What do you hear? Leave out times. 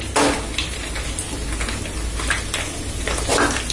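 Stuffed pointed gourds (parwal) frying gently in mustard oil in a kadai on a low flame: a quiet, steady sizzle with a few sharp pops and clicks scattered through it.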